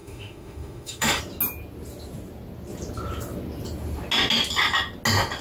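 Metal chopsticks clicking and clinking against dishes while eating: two clinks about a second in, then a quick run of clinks near the end, the last one ringing briefly.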